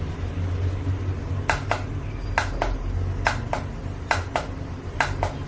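Waterless essential-oil aroma diffuser running and misting, with a low steady hum. From about one and a half seconds in, light clicks come in pairs, roughly one pair a second.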